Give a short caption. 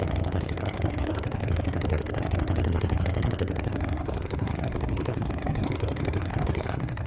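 Harley-Davidson Milwaukee-Eight V-twin idling through its stock headers with the catalytic converter drilled out, heard close to the exhaust outlet.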